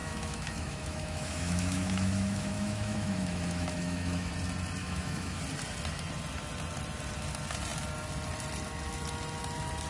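Skewered meat sizzling and crackling on a gas grill, a steady hiss with faint scattered clicks. A low hum swells for a few seconds about a second in.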